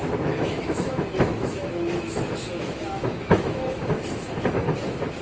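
Fireworks display: a handful of sharp bangs from bursting aerial shells over a continuous rumble and crackle.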